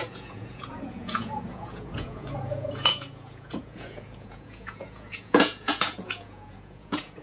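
Eating at close range: irregular clicks and taps of a utensil against a dish. A quick cluster of sharper clicks about five and a half seconds in is the loudest part.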